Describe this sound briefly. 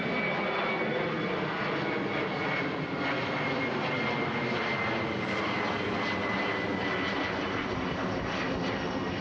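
McDonnell Douglas MD-11 cargo jet on approach, its jet engines growing steadily louder as it comes in and passes close overhead.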